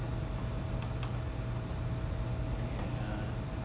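Steady low electrical or fan hum with room noise, a faint high tone held throughout, and a faint click about a second in.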